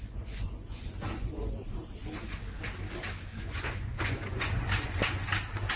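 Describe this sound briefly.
Indistinct background voices in a shop over a steady low hum.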